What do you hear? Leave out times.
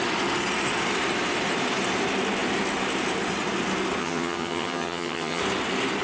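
Wheeled metal fire barrels, burning braziers on carts, rolling and scraping along the tarmac road with a steady grinding rattle.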